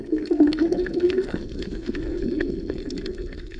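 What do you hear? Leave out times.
Muffled water sloshing and gurgling, with scattered small clicks and knocks.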